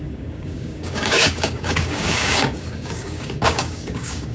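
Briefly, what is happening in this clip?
Cardboard box being opened by hand.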